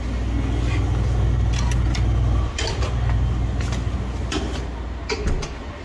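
Handling noise of a hand-held phone camera: a low rumble with several sharp clicks and taps, the loudest about two and a half seconds in.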